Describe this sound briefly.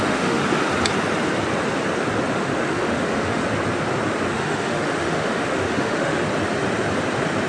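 Steady rush of a small stream's flowing water.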